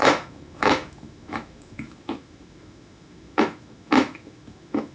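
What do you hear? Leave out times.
Crisp meringue being bitten and chewed close to the microphone: irregular crunches and crackles.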